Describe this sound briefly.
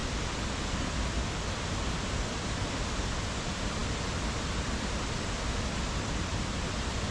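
Waterfall: falling water making a steady, even rush with no breaks or changes.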